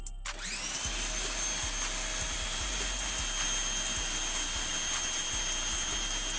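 Electric pressure washer (CAT 1800 PSI) spinning up just under half a second in, then running steadily under load with a high whine and spray hiss while holding about 900 PSI through a 25° nozzle. Near the end the whine falls away as the motor winds down.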